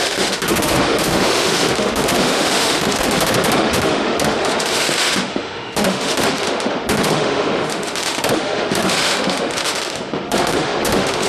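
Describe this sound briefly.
Fireworks and firecrackers going off without a break.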